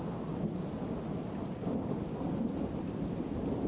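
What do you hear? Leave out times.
Steady rain falling during a thunderstorm.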